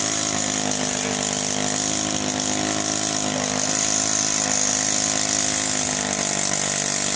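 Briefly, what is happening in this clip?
Racing go-kart engine held at high revs through a tyre-smoking burnout.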